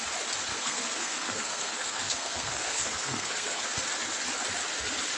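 Steady rushing of flowing water from a stream, an even noise with no breaks, with a few faint ticks over it.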